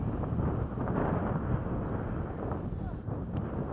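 Wind buffeting the microphone: a steady low rush without a clear tone.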